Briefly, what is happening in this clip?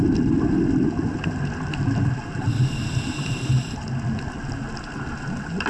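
A scuba diver breathing through a regulator, recorded underwater.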